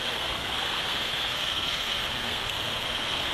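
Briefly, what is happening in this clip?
Steady faint hiss of outdoor ambience, with a constant high hissing band and no distinct calls, knocks or rustles standing out.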